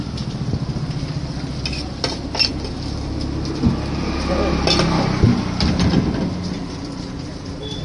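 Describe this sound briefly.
A steel ladle clanks and scrapes against a steel wok as egg fried rice is stirred.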